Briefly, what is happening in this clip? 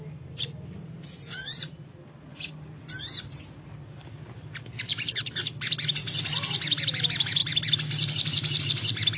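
Sunbird (sogon) calling.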